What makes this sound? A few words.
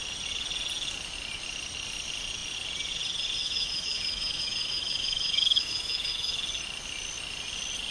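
insects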